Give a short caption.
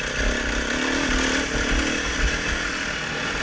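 Dirt bike engine running and revving as the bike is ridden over a rough trail, with clattering knocks from the bumps.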